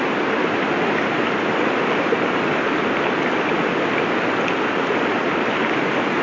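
River water flowing, a steady even rush with no break.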